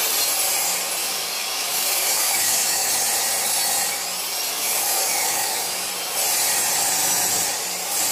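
Rough-cut red oak board sliding and scraping across a table saw's table, faint and in stretches of a second or two.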